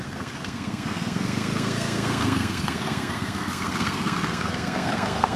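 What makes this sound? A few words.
vehicle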